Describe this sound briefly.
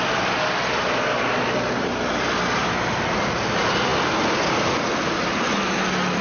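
Aircraft engines running at high power: a loud, steady drone whose low pitch drifts slowly up and down.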